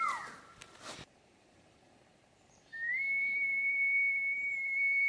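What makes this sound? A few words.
whistle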